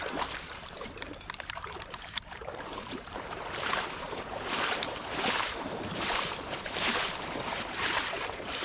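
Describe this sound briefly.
Footsteps wading through shallow flood water.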